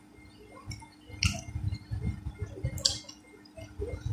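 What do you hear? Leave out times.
Fingers mixing rice with dal on a plate, irregular wet squishes and sharp clicks, with chewing and lip smacks in between.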